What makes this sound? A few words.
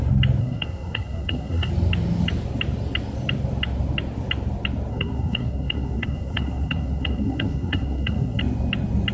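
car indicator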